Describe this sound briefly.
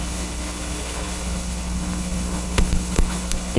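Steady electrical mains hum from the audio system with the microphone muted, broken by sharp clicks and knocks.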